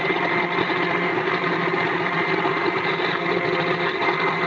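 Electric blender running steadily, blending a thin liquid mixture of milk, flour and cheese, with a constant motor hum.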